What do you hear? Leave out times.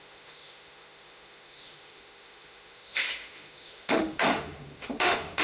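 Hammer blows on wood.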